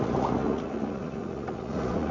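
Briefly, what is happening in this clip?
Car driving along: steady engine hum and road noise, with the engine note shifting a couple of times. It is picked up by a camera mounted on the outside of the car behind a home-made clear plastic wind shield.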